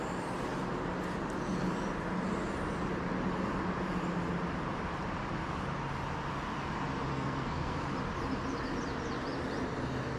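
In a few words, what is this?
river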